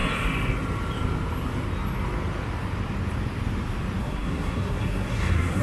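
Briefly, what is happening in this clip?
Steady street traffic: engines and tyres of passing vehicles.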